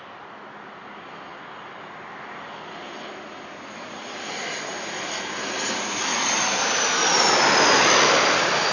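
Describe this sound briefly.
Jet airliner engines.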